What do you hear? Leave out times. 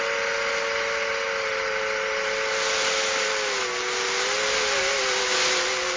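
Four-inch FPV quadcopter's 1603 2800KV brushless motors whining in flight: two close tones that waver and dip in pitch, over a hiss of prop wash.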